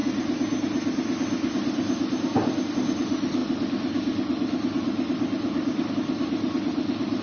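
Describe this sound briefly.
A motor running steadily, giving a low hum with a fast, even pulse.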